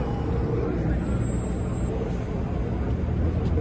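Low, steady rumble of an idling vehicle engine, with quiet voices talking over it.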